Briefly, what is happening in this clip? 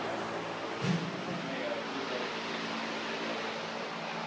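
Steady hum of a ship's ventilation, with a constant low tone under it, and indistinct men's voices.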